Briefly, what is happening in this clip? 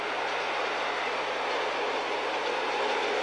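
Rhaetian Railway electric locomotive and passenger coaches passing on metre-gauge track.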